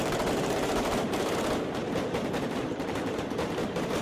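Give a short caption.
Rapid, continuous gunfire, like machine-gun volleys.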